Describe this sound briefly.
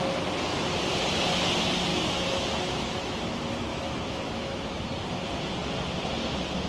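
Downtown street traffic.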